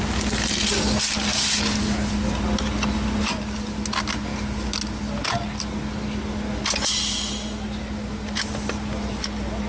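Hands handling a truck's driver seat and its adjustment buttons: scattered clicks, knocks and plastic rustling over a steady low hum, with a short hiss of air about seven seconds in.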